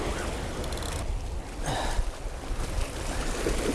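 Wind buffeting the microphone over waves washing against the shore, a loud steady rumble and hiss.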